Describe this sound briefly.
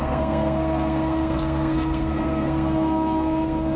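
Hitachi excavator's diesel engine and hydraulic pump running steadily under working load, heard from the cab, as the bucket digs and lifts wet mud. A few clunks from the bucket and arm.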